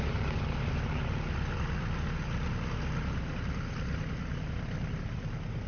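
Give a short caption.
A B-29 Superfortress's four Wright R-3350 radial engines running loudly on the ground.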